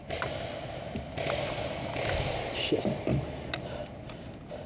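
Clicks, knocks and scrapes from an airsoft rifle and gear being handled, with a cluster of sharp knocks about three seconds in, the loudest of them near the middle of the cluster.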